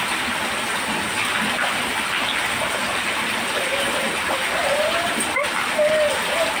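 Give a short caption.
A steady hiss of falling water.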